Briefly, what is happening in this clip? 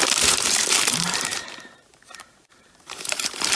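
Clear plastic zip-top bag crinkling as hands rummage through it and lift small boxes out.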